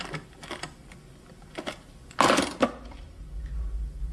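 Small clicks of a briefcase's brass lock being worked by a thumb, then a louder clack about two seconds in as the case is unlatched. A low hum sets in near the end.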